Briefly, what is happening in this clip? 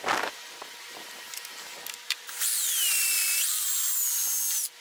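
DeWalt cordless drill boring holes through a plastic gauge pod for the gauge wires, in two runs.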